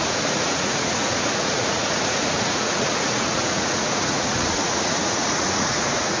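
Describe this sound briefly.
Fast mountain stream rushing over rocks.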